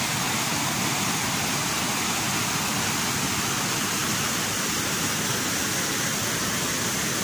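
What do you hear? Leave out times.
Fast mountain river rushing over rapids and cascades: a steady, even rush of water with no break.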